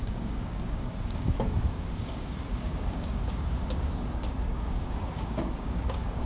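Light, scattered clicks and taps of wire terminals and a screwdriver being handled at an air conditioner's electrical terminal block, over a steady low hum.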